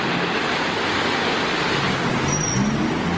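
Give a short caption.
Ceccato Aquarama Stargate S7 rollover car wash in its brush cycle: rotating brushes scrubbing a car's body, a steady loud wash noise over the hum of the gantry's motors.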